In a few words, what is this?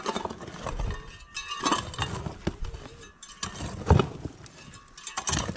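hoe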